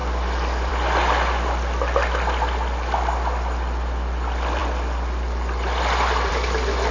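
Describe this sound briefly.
Water trickling and gurgling in uneven swells over a steady low hum.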